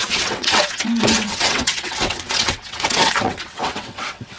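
Plastic packaging crinkling and rustling in irregular bursts as packed items are handled inside a printer box, with a brief low vocal hum about a second in.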